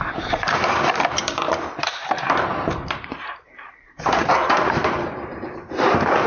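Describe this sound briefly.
Plastic wire-harness clips being pried out of a plastic headlight housing with pliers, one by one: repeated irregular cracks, snaps and knocks of hard plastic, with a few short pauses.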